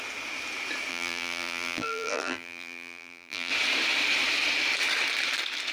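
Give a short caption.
A spoon stirring and scraping shrimp and chicken in a metal pot, with many quick clinks against the pot over the sizzle of the simmering food.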